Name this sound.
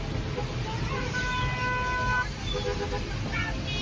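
vehicle horn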